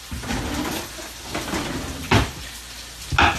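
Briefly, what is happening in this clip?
A few sharp knocks and clatters of kitchen items being handled on a counter.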